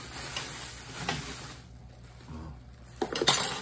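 Brown paper bag rustling and crinkling as it is handled, with a short, loud crackle of paper a little over three seconds in.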